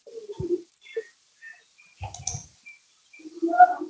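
A few scattered computer mouse clicks in a quiet room, with faint short bird calls in the background.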